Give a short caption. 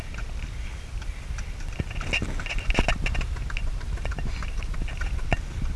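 Wind rumble on the microphone of a camera mounted on a moving bicycle's handlebars.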